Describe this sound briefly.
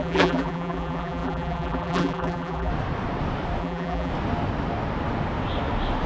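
Steady urban traffic noise, broken by two short, sharp sounds.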